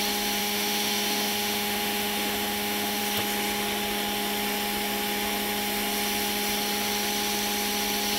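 Hot air rework station blowing steadily on a small surface-mount chip: an even hiss of air with a steady hum from its blower. The solder is slow to melt and release the chip, which the repairer bets is lead-free solder.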